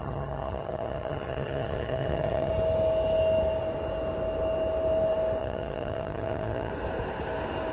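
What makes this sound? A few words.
jet engine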